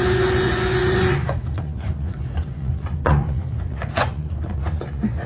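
Handheld power drill running at a steady speed with an even whine, stopping about a second in; a few light knocks and clicks follow.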